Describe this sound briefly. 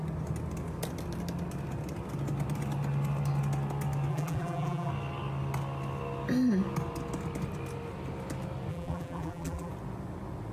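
Typing on a tablet's keyboard case: a steady run of soft key clicks.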